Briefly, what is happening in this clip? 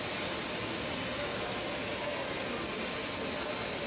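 Hydraulic pump unit of a homemade one-tonne cargo lift running steadily while the platform rises: a continuous even hum with hiss.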